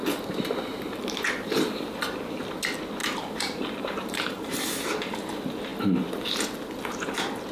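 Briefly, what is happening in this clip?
Close-up eating of steamed black chicken: irregular wet chewing with frequent short lip smacks and clicks.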